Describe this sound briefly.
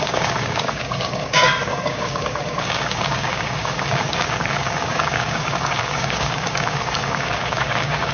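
Spicy braised cod (daegu-jjim) in red chili sauce simmering in a pan, a steady bubbling and sizzling. A few sharp clinks and knocks, like a utensil striking the pan, cut through it.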